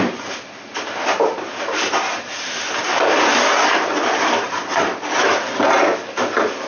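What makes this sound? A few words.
cardboard box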